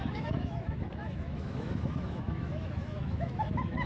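Background chatter of several people talking at once, over a steady low rumble.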